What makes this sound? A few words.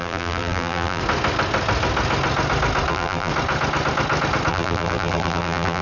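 tractor engine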